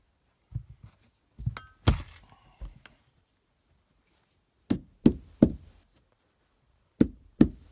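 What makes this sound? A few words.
hammer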